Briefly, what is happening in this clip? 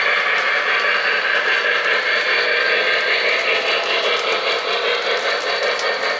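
Model 2-8-2 steam locomotive running with a train of freight cars: a steady, rhythmic running sound that slowly grows fainter.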